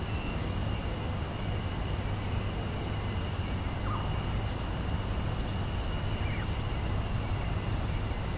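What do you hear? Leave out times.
Steady rushing of a waterfall, with short bird chirps scattered over it and a thin, steady high-pitched tone throughout.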